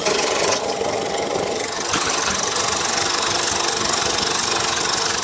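A fast, even mechanical rattle with hiss, starting suddenly with a few sharp clicks.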